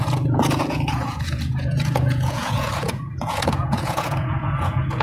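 Metal trowel scraping and spreading wet cement across a tile mould in repeated strokes, over a steady low hum.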